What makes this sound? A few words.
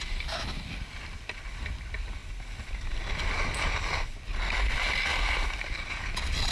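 skis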